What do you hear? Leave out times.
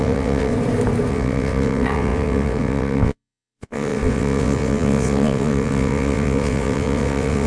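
Wooden spatula stirring sliced onions in a nonstick frying pan, with a few light taps of the spatula against the pan, over a steady low buzzing hum.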